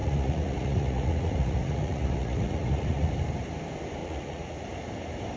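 A car's newly replaced HVAC blower motor running, a steady rush of fan air with no knocking: the dash lawn-mower noise is gone now that the old blower, which a mouse had got caught in, has been replaced.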